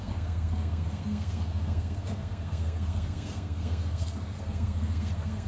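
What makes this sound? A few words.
rumble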